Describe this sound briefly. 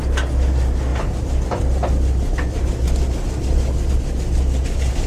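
Fishing boat's engine running with a steady deep drone.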